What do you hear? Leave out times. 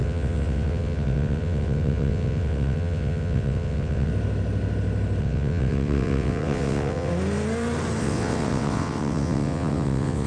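Race engines of a methanol-burning, Volkswagen-powered sandrail and an Ultra4 Jeep Wrangler revving hard in a dirt drag race. A steady engine drone comes first.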